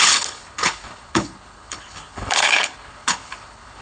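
Cut pieces of a plastic jug being handled and cleared away: crinkling plastic rustles and a few sharp clicks and knocks, the loudest a brief rustle about two and a half seconds in.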